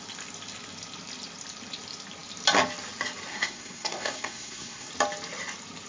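Chopped onions sizzling in hot oil in a pressure cooker as they are stirred with a long metal spoon. The spoon knocks sharply against the pot's metal side several times, and each knock rings briefly.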